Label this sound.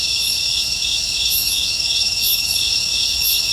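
cricket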